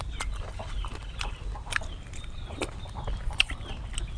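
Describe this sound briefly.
Close-miked eating sounds: wet chewing and lip-smacking clicks, with a spoon scraping a rice bowl. Chickens call in short falling peeps in the background, over a low rumble.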